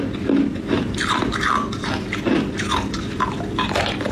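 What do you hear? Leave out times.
Hard ice cubes being bitten and crunched between the teeth.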